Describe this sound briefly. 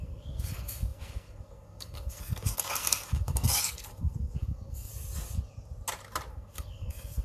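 Polystyrene foam packaging being handled: irregular scraping and rubbing of the foam pieces against each other, with plastic wrap crinkling and scattered light knocks.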